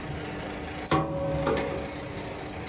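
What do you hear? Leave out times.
Steady motor hum of a twin-shaft paddle mixer running.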